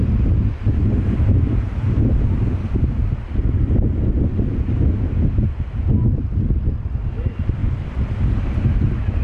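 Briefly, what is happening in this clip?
Strong wind buffeting the microphone in gusts, a heavy low rumble over the wash of choppy sea.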